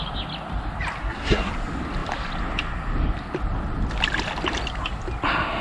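Water sloshing and small splashes at the bank's edge, stirred by a just-released carp and the landing net, with a brief louder slosh near the end. Under it runs a steady low rumble of wind on the microphone.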